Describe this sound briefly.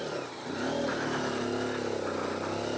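Dual-sport motorcycle engine revving up and down in repeated bursts as the bike labours up a steep dirt trail.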